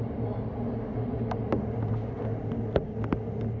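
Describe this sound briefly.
Electric commuter train running along the track, heard from inside the front car.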